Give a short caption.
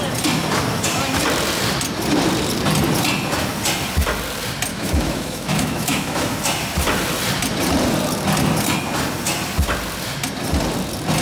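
Microwave popcorn bag packing and wrapping machine running: a steady mechanical clatter with many quick clicks and knocks.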